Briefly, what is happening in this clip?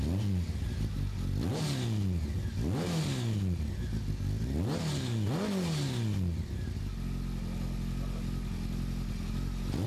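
Honda CBR1100XX's inline-four engine through an aftermarket Scorpion exhaust, idling steadily.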